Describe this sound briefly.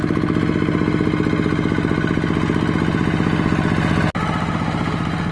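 Single-cylinder diesel engine of a two-wheel walking tractor running steadily under load as it hauls a loaded trailer through deep mud.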